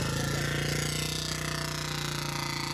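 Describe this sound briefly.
Royal Enfield Bullet motorcycle's single-cylinder engine held at high revs, firing in fast, loud, even pulses as the rear wheel spins against the ground.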